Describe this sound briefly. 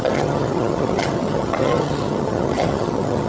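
Chef's knife slicing bird's eye chillies on a wooden cutting board: about ten light, unevenly spaced taps of the blade striking the board.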